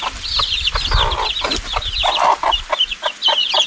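Newly hatched chicks peeping in a continuous stream of quick, high chirps, with a hen's lower, regular clucks among them.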